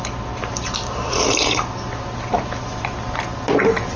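Close-up eating and drinking sounds: a sip of milk from a glass about one and a half seconds in, then chewing with small mouth clicks. A sharp knock near the end as the glass is set down on the table.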